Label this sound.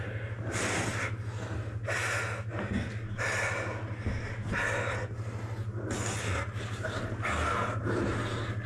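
breathing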